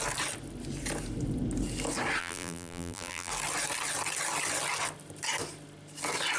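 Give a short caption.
Metal spoon stirring a thick, gritty mix of sugar, coconut flakes and milk in a small saucepan: a wet scraping and swishing against the pan in several bursts with short pauses.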